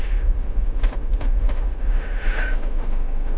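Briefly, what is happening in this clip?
Cab noise of a Bailey Alliance motorhome moving slowly from the road onto beach sand: a steady low engine and tyre rumble with scattered clicks and rattles and a couple of brief hisses.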